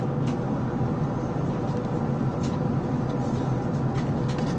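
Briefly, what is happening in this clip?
Steady cabin noise of an Airbus A380 in cruise, heard from inside the cabin: an even, low roar of airflow and engines with a few faint steady hums above it.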